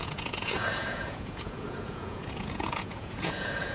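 Scissors snipping through a printed paper picture, several faint cuts as its corners are rounded off.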